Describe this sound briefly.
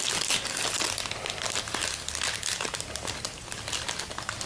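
Thin clear plastic bags holding polycarbonate crankbait lips crinkling as they are handled.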